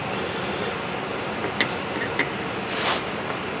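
Steady low shop room hiss with two faint, light clicks about two seconds in: small steel blocks being handled over a granite surface plate.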